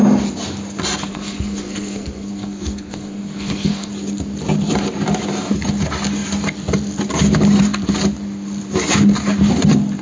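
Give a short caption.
Hands wrapping a steel bolt in a towel and handling it on a tabletop.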